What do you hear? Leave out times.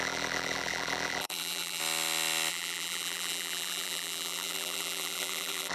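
Xiaomi portable electric air compressor running steadily as it inflates a scooter tyre, with the pressure climbing.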